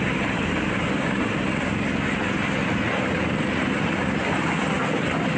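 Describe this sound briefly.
Heavy diesel engine of an excavator running steadily close by.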